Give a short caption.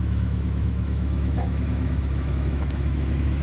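Mitsubishi Galant's engine idling steadily.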